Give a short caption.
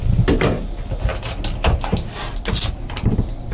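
A trading card hobby box being opened and handled: a series of light knocks, taps and sliding scrapes as the lid is lifted off and the box's contents are taken out.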